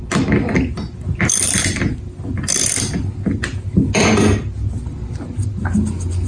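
Socket ratchet clicking in four short runs as the Homelite XL chainsaw's loosened clutch nut is spun off, the two loudest runs about one and a half and two and a half seconds in.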